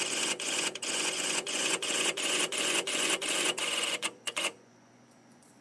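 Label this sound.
antenna tuner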